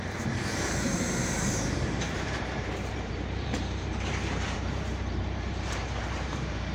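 Steady low machine drone, like an engine running, under an even outdoor noise, with a few faint clicks in the second half.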